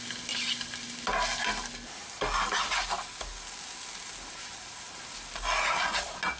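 Flour-dusted tofu slices sizzling in oil in a nonstick frying pan, with a spatula scraping against the pan several times as pieces are turned and lifted out, and one sharp tap near the end.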